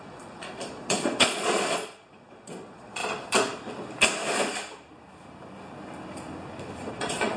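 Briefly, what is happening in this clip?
Intermittent knocks, scrapes and rustles of a snow thrower's plastic housing and frame being tipped and handled on a wooden dolly.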